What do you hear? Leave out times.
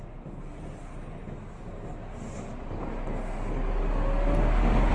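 Large coach moving past at close range.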